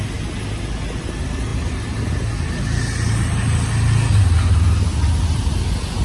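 Low rumble of a passing road vehicle, swelling to its loudest a little past halfway.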